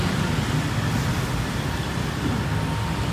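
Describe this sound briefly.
Steady road traffic noise from a busy city street: cars and vans running past.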